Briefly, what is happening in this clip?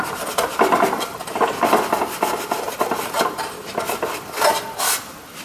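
Cloth rag rubbing and scrubbing over a Vespa's cooling fan wheel and fan cover: an irregular scratchy rustle with small clicks and knocks as the rag catches on the fan blades and cover slots.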